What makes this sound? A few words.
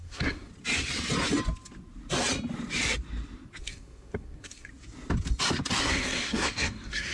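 aerosol spray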